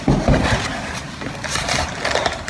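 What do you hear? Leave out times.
Cardboard box flaps and a plastic-bagged accessory being handled: crinkling of the plastic bag and rustling cardboard.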